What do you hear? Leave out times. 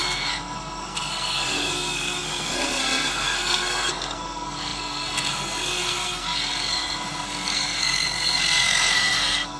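Small benchtop wood lathe running with a steady motor hum while a hand-held turning tool cuts the spinning workpiece.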